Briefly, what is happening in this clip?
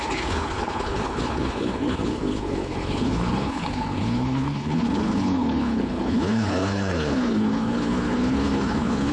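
Two-stroke engine of a 2016 KTM EXC 200 enduro bike, heard up close as it is ridden, its pitch rising and falling over and over as the throttle is opened and closed.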